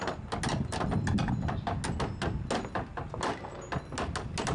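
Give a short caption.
Rapid, irregular knocks and clicks, with a few duller low thumps in between.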